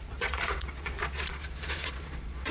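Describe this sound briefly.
Plastic anti-condensation cap being fitted into an infrared barrier tower's side rails: a series of light clicks and knocks as it is positioned and clicked into place.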